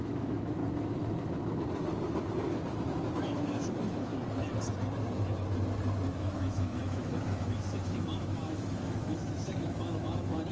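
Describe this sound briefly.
A pack of dirt-track modified race cars running together at low speed, a steady, loud rumble of many engines as the field rolls around under caution and lines up for a restart.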